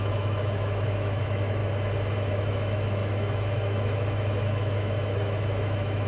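Steady low machinery hum with an even hiss over it, unchanging throughout.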